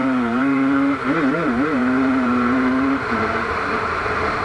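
Off-road vehicle's engine running under changing throttle. Its pitch wavers up and down several times, holds steady, then drops to a lower, quieter note about three seconds in.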